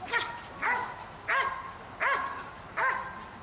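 Working protection dog barking at a helper in a bite suit: loud, evenly spaced barks, about one every two-thirds of a second, the steady guarding bark of a dog holding its decoy.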